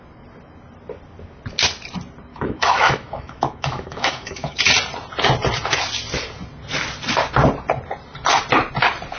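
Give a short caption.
A hockey card box and its packs are handled and opened by hand: a string of sharp cardboard clicks, snaps and rustles.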